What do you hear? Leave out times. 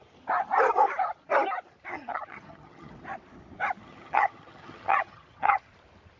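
Dogs barking.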